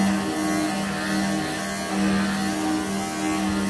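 Bravura electric pet clippers running with a steady hum that swells and dips slightly as the blade is pushed through a matted Persian cat's coat.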